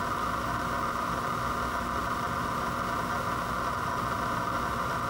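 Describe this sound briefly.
Steady low hiss of background noise, with no distinct handling clicks.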